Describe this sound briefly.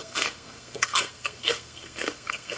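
Close-miked chewing of a mouthful of food.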